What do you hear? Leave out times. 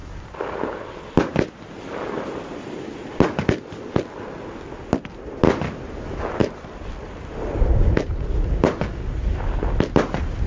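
Consumer fireworks going off.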